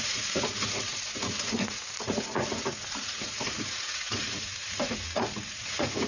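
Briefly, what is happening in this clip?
Rice and chicken feet sizzling in a metal pot while being stirred with a plastic spoon, the spoon scraping and knocking against the pot over and over.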